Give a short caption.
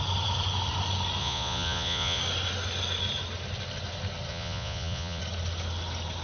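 A 16mm-scale model train running past on garden-railway track.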